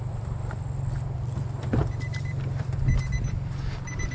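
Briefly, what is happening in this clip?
Nissan truck engine idling.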